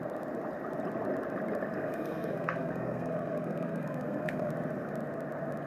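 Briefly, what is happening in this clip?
Underwater ambience in a swimming pool: a steady wash of noise with a low machine hum that drops out and comes back several times, and a few faint clicks.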